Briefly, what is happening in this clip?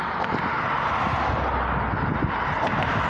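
Road traffic passing on a bridge.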